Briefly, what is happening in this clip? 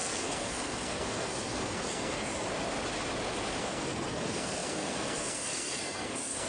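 Freight train of autorack cars rolling past close by: a steady, loud rumble and rattle of the cars and wheels on the rails, with high-pitched wheel squeal coming and going.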